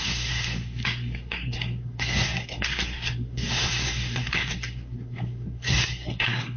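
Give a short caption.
A spatula scraping and stirring thick cookie dough around a plastic mixing bowl, in irregular strokes with a few light knocks against the bowl. A steady low hum runs underneath.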